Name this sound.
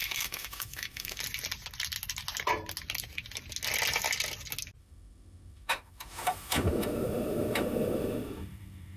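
wrapper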